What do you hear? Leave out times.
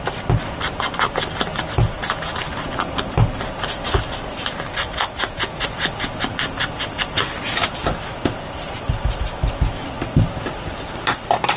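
Small paper scrap being torn by hand around a stamped image, a long run of short crackling rips, along with the clicks and taps of a wooden-mounted rubber stamp being handled on an ink pad.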